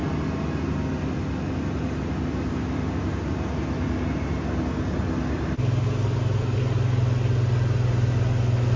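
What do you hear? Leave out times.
An engine running steadily.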